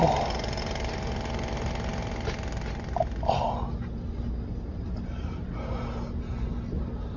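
A man breathing through his mouth with a few short gasps while a nasal swab for a COVID-19 test is held up his nose, over a steady low hum.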